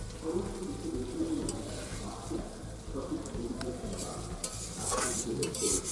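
A metal spatula stirs and scrapes in a wok of simmering curry while the curry bubbles and sizzles. A few sharper scrapes come near the end.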